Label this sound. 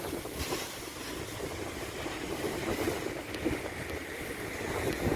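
wind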